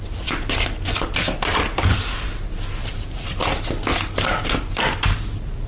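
A deck of tarot cards being shuffled by hand: quick papery snaps and flicks in two bursts, one about half a second in and one around three and a half seconds in.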